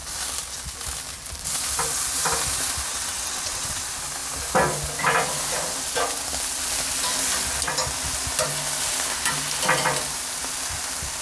Soundscapes > Indoors
Barbecue - 2 (longer version)
The sound of meat sizzling on the barbecue grill, the tongs moving and touching the plate. Recorded with a Zoom H1essential.
burn, grill, meat, cook, fire, bacon, sizzle, barbecue, smoke, hot, burning